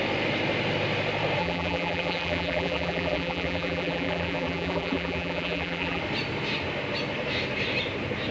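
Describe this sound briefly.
Kubota tractor's diesel engine running steadily under load as it tills a flooded paddy field with a rotary tiller.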